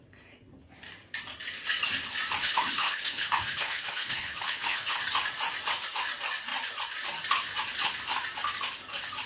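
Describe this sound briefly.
Juice being poured into a metal cocktail shaker tin, a sharp knock as the shaker is closed.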